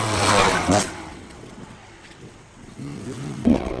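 Dirt bike engine revving, its pitch climbing through the first second and ending in a sharp crack, then dropping away; about three seconds in, quick throttle blips rise and fall before a sudden louder burst of engine noise near the end.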